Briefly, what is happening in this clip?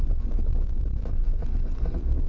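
Vehicle driving on a rough dirt track, heard from inside the cab.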